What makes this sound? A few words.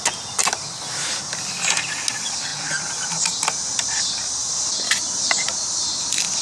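air rifle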